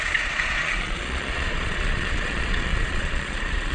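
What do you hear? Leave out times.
Skis hissing and scraping over groomed snow during a fast run, with wind buffeting the microphone in a low rumble; the noise swells louder several times.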